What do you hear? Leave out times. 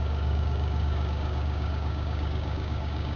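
John Deere utility tractor's diesel engine idling steadily.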